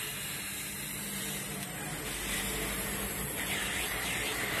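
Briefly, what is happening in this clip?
Gas welding torch flame hissing steadily as it heats and welds the rust-eaten steel of a motorcycle frame.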